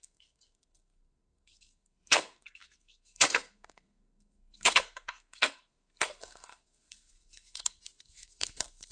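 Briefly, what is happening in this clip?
A tool scraping and crumbling pressed eyeshadow out of a plastic makeup palette, a dense run of quick dry scratches and clicks.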